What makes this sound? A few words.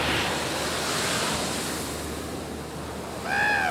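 ocean surf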